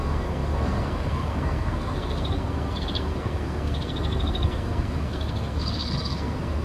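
Small garden songbird calling in short, fast trills of repeated high notes, about six bursts from about one and a half seconds in, one near the end a little higher; under it a steady low rumble.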